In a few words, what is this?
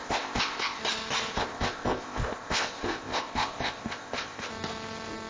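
palette knife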